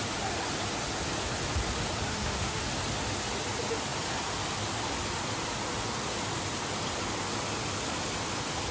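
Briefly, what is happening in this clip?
Man-made waterfall: a curtain of water pouring off a ledge and splashing into a shallow pond, a loud, steady rush.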